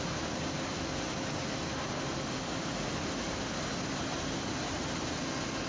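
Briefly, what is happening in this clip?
1997 IMA Quadroform C 80/280 CNC woodworking machining centre running: a loud, steady rushing noise from its spindle head and dust extraction.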